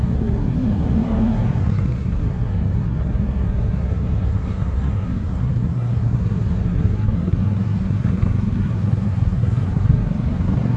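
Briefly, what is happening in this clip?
Motorcycle engine running at low speed in slow, congested traffic, mixed with the steady hum of surrounding cars, trucks and motorbikes.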